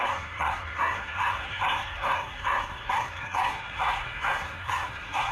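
Steam exhaust chuffing from the QSI Titan sound decoder in a Broadway Limited HO scale Santa Fe 4-8-4 Northern model locomotive running slowly. The chuffs come in an even beat of about two and a half a second.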